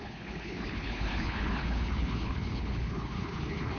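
Road traffic with motorcycles and minibuses passing close by: a steady, continuous mix of engine and tyre noise with a heavy low rumble.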